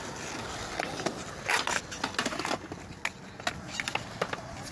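Skateboard on concrete: wheels rolling with a series of sharp clacks and knocks, the loudest cluster a little under two seconds in.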